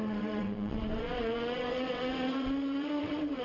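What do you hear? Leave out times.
Touring car's racing engine heard from inside the cockpit, running hard at high revs. Its pitch dips and climbs again several times as the driver lifts off and works through the gears for corners.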